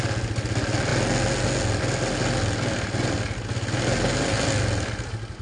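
Scooter engine running on a newly fitted KLX-type carburetor, with the throttle worked by hand at the carburetor. The revs rise gradually and drop back promptly to a steady idle, the sign of a carburetor that is not hanging at high revs.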